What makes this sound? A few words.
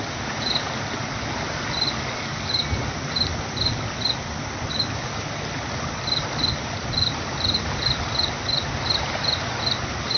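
cricket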